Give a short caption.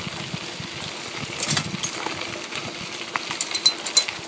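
Bicycle rolling along a gravel trail, its tyres crunching over the stones, with an uneven low rumble underneath.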